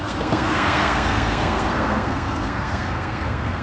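A rushing noise that swells about half a second in and eases off near the end, over a steady low rumble.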